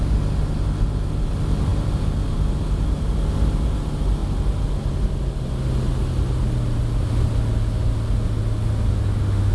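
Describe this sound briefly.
Kitfox light aircraft's engine and propeller droning steadily, heard from inside the cabin with wind noise.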